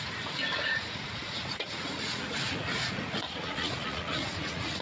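Stir-frying in a wok over a gas burner: a steady sizzle and burner rush, broken by a few sharp clanks of the metal spatula against the wok.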